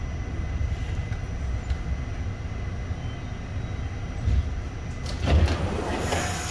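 New York City subway train running, a steady low rumble from the wheels and track. There are two heavy knocks about four and a half and five and a half seconds in, and a hiss near the end.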